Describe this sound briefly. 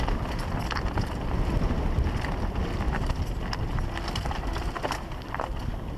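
Mountain bike riding over rocky singletrack: tyres crunching on loose stones, the bike rattling with many sharp knocks, under steady wind rumble on the microphone.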